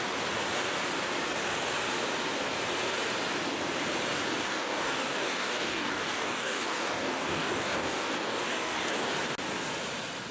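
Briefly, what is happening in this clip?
A long train of covered freight wagons rolling past close by at speed: a loud, steady roar of steel wheels on rail.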